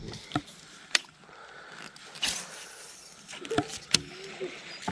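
A few sharp clicks and knocks from handling a baitcasting rod and reel in a small boat, over a faint hiss.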